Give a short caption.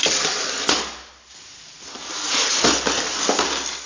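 A LEGO set's cardboard box being opened and handled: scraping and rustling of cardboard and the crinkle of plastic parts bags.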